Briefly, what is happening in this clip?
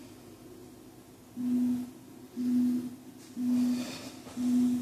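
Workout interval timer beeping.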